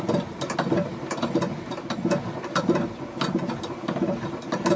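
Hand crank of a homemade wooden table saw's tilt mechanism being turned, the wooden gears and carriage clicking and knocking a few times a second over a low steady rumble as the carriage moves.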